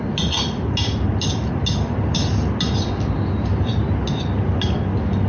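Cutlery clinking and scraping against a bowl of noodles as they are eaten. It comes as a run of short clicks, about two a second, louder in the first half.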